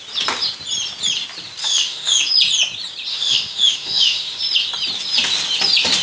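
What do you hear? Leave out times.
Newly hatched chicks peeping.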